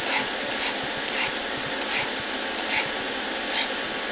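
Graphics-tablet pen scratching across the tablet surface in short strokes as straight horizontal lines are drawn. A faint swish comes a little more often than once a second, over a steady hiss.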